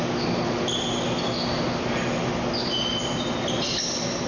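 Basketball shoes squeaking on a hardwood court: many short, high squeaks, thickest near the end, over a steady rush of air with a low hum from a large drum fan.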